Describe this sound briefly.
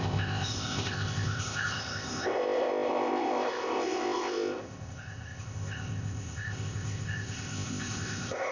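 Norfolk Southern double-stack intermodal freight train rolling past close by: a steady low rumble of diesel locomotive and wheels on rail. A locomotive air horn sounds three long blasts over it, the last the longest.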